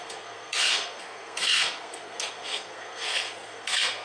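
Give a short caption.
Sheet-metal stovepipe scraping and grating as it is worked loose at a joint: about five short rasping strokes, each sweeping up in pitch, with a few small metal clicks between them.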